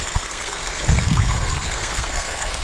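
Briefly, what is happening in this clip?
Shallow woodland brook flowing steadily over its leaf-strewn bed, a continuous trickling rush of water.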